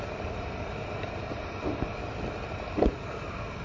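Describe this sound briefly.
Steady hum of road traffic.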